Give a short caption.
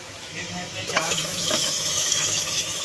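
Wet, freshly washed meat tipped into hot oil and fried onions in an aluminium pressure cooker.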